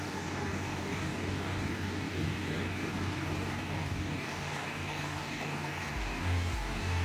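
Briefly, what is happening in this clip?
Engine of a boat-mounted fish feeding machine running steadily with a low hum.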